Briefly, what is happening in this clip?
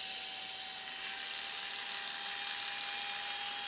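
Electric barber's hair clippers running steadily while cutting short hair at the side of the head: a constant buzz with a faint steady whine.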